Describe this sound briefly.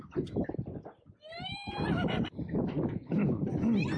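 High-pitched laughing and squealing in several bursts, with the pitch swooping up and down.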